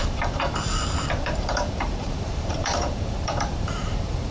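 Light, irregular metal clicks and taps of hot, freshly forged flat-jaw tongs being shifted and lined up in a vise, with one sharper click about three seconds in.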